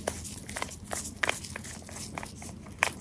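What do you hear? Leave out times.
Scattered light clicks and taps of small plastic nail-art cases and containers being handled in disposable plastic-gloved hands.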